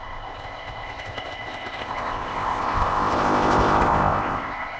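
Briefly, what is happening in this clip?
A car passing close by on a brick road.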